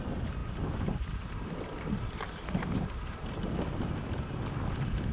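Wind buffeting the microphone of a camera on a moving bicycle: a steady low rumble that swells and dips in irregular gusts.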